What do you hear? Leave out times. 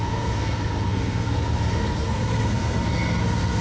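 BNSF freight train led by GE diesel locomotives approaching and coming alongside, its rumble growing steadily louder, with a steady high whine.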